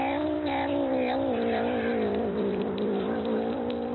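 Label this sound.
cat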